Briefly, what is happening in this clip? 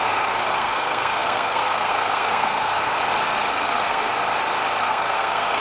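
Jiangdong JF200 generator's small single-cylinder gasoline engine running steadily while its carburetor is tuned after a no-start repair.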